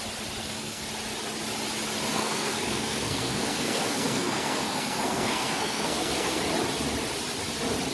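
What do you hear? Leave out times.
Hiss of a CEMSA PWF2021 high-pressure washer's lance spraying water against a truck's cab, with a steady low hum underneath.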